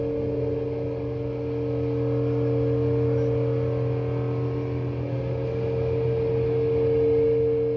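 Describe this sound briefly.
Loud, sustained amplified drone from a live metal band's stage rig: distorted guitar and bass tones held steady without drums.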